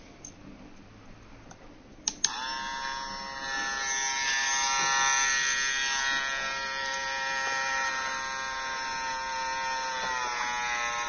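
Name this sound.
DC motor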